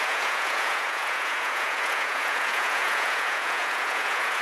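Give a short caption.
Audience applauding: a loud, dense, steady clapping.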